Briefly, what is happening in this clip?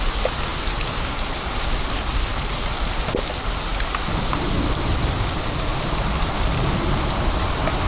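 Light snow flurry falling.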